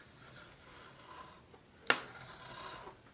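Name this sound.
bone folder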